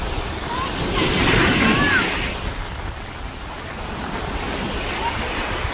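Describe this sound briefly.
Small waves washing in and breaking on a shallow bay shore, with wind rumbling on the microphone.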